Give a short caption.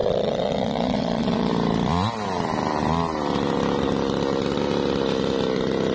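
Maestro MT6500L two-stroke chainsaw cutting into a teak trunk.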